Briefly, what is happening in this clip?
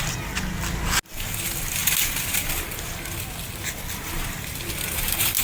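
Dry kindling rustling and crackling as it is handled and gathered for a fire, in a few sharp crinkles over a faint background.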